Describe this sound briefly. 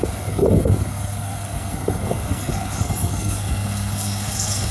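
Steady distant drone of a rice combine harvester's engine as it cuts the standing rice.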